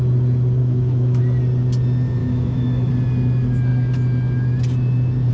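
Turboprop aircraft heard from inside the cabin during takeoff, a loud steady low propeller drone with a fainter high whine that drifts slowly lower. A few light clicks sound over it.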